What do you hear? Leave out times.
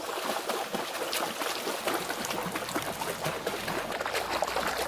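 Water splashing and sloshing as a West Highland White Terrier wades through a shallow stream.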